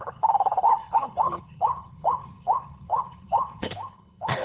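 White-breasted waterhen calls repeating about twice a second, with insects trilling steadily behind. A single sharp crack of an air-rifle shot comes near the end.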